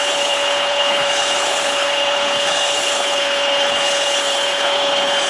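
Stadium crowd roar from a football broadcast just after a goal: a loud, steady roar with a couple of held tones in it, cutting off suddenly near the end.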